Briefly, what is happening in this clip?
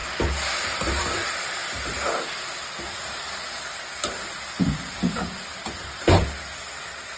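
Mushrooms frying in a pan.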